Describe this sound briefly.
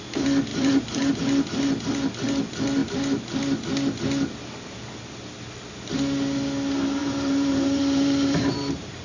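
A Kysan 1124090 1.8-degree stepper motor, micro-stepped by Pololu driver boards, drives a 3D printer's x-axis carriage.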